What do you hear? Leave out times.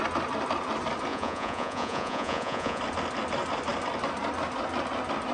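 Stanko 7A420 vertical slotting machine running under power at its top stroke rate: a steady mechanical whirr of the drive and reciprocating ram, with a fast, even ticking.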